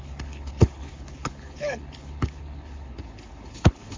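Sharp thuds of a football being struck and caught during a goalkeeper catching drill, four of them, the loudest near the end, over a steady low rumble.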